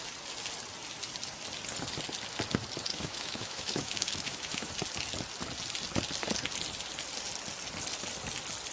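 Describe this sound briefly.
Steady rain falling, with many individual drops hitting close by.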